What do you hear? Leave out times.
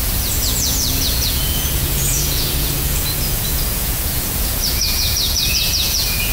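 Small woodland songbirds singing faintly, short rapid high-pitched trills repeated again and again, over a low steady background rumble.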